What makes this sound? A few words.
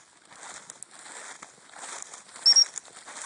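dog whistle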